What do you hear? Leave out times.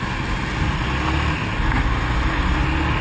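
Motorcycle engine pulling away from a stop and accelerating, with wind rushing over the microphone growing steadily louder as speed builds.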